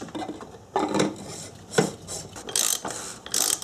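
Ratchet wrench clicking in several short bursts as it tightens the cap of an engine-mounted oil filter housing.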